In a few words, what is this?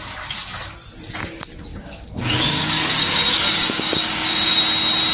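faucet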